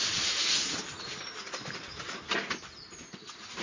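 Cardboard rustling and scraping as a large cardboard box is slid out of its outer carton, loudest in the first second, followed by a few dull knocks of the box being handled.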